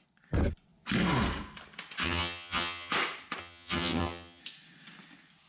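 A run of sharp metal knocks and clanks from hand tools at work on the Humvee's front steering linkage. There are about eight hits; the loudest comes about a second in and rings briefly, and a quicker string of lighter knocks follows.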